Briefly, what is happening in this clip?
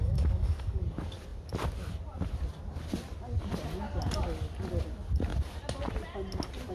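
Footsteps and the irregular sharp taps of trekking-pole tips on a rocky forest trail, with faint talk of other hikers.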